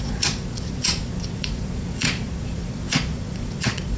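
A lighter being clicked: five sharp, short clicks at uneven gaps of roughly a second, over a faint low hum.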